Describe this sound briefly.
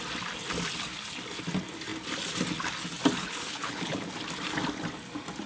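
Kitchen tap running into a stainless steel bowl of spinach in a sink while hands swish and rinse the leaves, the water splashing unevenly.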